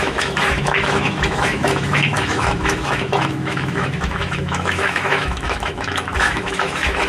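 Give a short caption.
Silicone spatula stirring wet semolina and milk in a metal pan on a low flame: a steady run of soft scraping and liquid sloshing as the halwa cooks.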